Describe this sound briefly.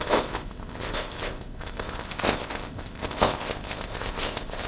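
Clear plastic wrapping crinkling in irregular rustles as a wrapped roll of diamond-painting drill bags is turned over and handled.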